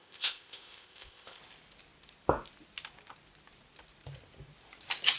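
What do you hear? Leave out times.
Plastic spring toy's coils clicking and crackling against each other as hands squeeze and flex the spring, in quiet irregular clusters of short sharp clicks.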